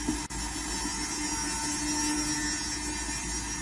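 Steady low electrical hum in the recording, with one faint click about half a second in.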